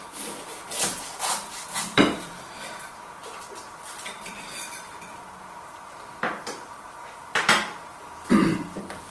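A knife and fork cutting through a baked pastry pie on a plate, the blade scraping and clinking against the plate in a series of sharp clicks, the loudest about two seconds in and a few more in the second half.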